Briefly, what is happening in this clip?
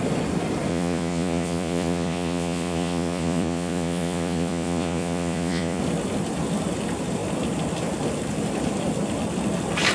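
Heavy rain pouring down steadily onto grass and pavement, with a few sharp drip taps here and there.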